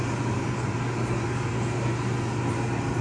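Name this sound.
hum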